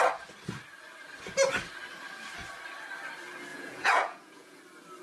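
French bulldog barking in alarm at a toy clown: three sharp barks, the first and last the loudest, with a softer bark just after the first.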